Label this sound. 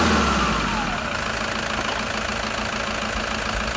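diesel engine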